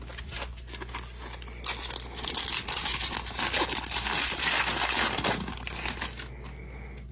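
Foil wrapper of a trading-card pack being torn open and crinkled: a dense crackling that starts about one and a half seconds in, is loudest in the middle and dies away near the end.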